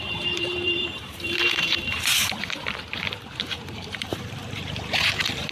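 Crinkling and rustling of a plastic snack packet as it is picked up from the ground and pushed into a carry bag, in two bursts: about one and a half seconds in, and again near the end. A thin steady tone sounds through the first second or so.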